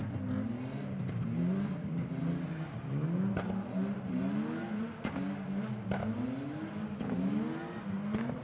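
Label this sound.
car engine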